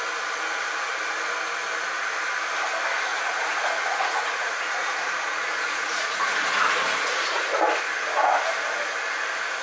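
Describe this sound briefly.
Water running steadily into a pan of acorns, refilling it with fresh water for another boil to draw out the tannins.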